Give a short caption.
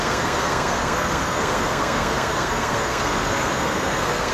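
Fast-flowing stream rushing over rocks, a steady, unbroken wash of water noise.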